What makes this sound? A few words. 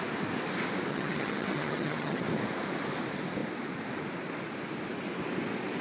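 ocean waves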